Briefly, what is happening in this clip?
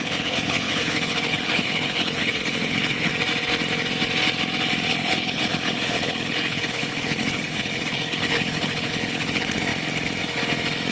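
Rebuilt Honda UMK40 two-stroke brush cutter engine running steadily on test, with no load on it.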